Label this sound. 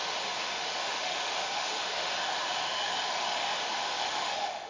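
hair dryer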